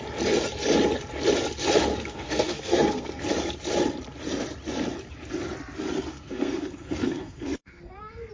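Rhythmic sloshing of liquid, in strokes about twice a second, that stops abruptly about seven and a half seconds in. Afterwards a few faint calls rise and fall in pitch.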